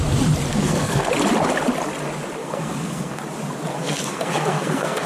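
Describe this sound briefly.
Steady rush of a fast river current.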